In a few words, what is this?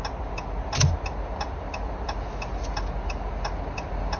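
turn signal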